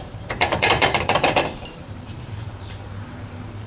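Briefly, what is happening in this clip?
Quick metal-on-metal rattle from steel tools and spindle parts at the bench vise.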